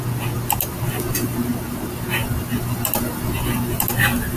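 Computer mouse clicked three times, each click a quick double tick as the button is pressed and released, faint over a steady low hum.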